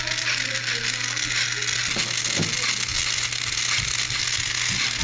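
Light rustling and faint knocks of a plastic toy robot body being handled and turned over in the hands, over a steady hiss and low hum.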